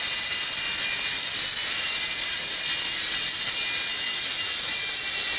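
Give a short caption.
Infrared remote-control toy mini helicopter hovering: its small electric motors and rotors make a steady high-pitched whir, with a few whining tones that waver slightly now and then.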